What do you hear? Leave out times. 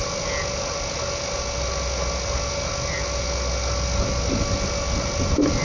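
Steady hum over faint outdoor background.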